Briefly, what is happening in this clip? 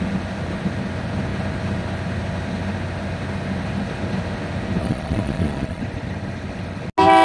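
A diesel railcar idling at the platform with a steady low engine hum.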